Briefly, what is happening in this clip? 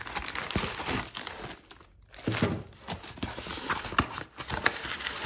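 Corrugated cardboard shipping box being torn and pulled open by hand, with crinkling of the plastic wrap around the package inside.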